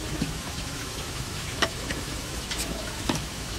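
A few faint, scattered clicks and ticks from hands working a plastic water bottle and its screw cap.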